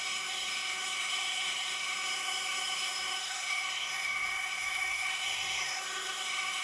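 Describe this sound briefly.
Surface grinder's wheel spindle and electric centers running with a steady, many-toned whine as the wheel takes a light skim pass across a hardened steel drill bushing turning on a mandrel.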